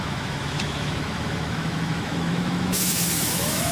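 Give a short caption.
Fire engine's diesel engine running steadily as it pulls out of the station.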